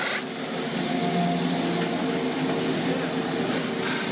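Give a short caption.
Indy car pit stop: pneumatic wheel guns rattle in short bursts over a steady bed of race-engine noise.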